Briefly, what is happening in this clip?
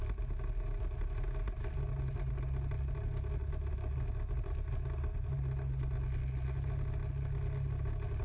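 ATV engine running steadily while riding along a dirt trail, heard from a camera mounted on the quad, under a loud low rumble of wind on the microphone.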